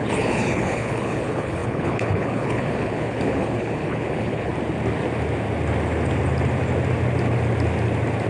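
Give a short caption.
Steady rush of a shallow river running over rocks.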